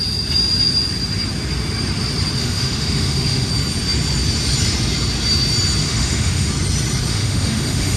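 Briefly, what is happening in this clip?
Freight train rolling past with a steady heavy rumble of wheels on rail, with faint high-pitched wheel squeal coming and going as the cars work through the curve.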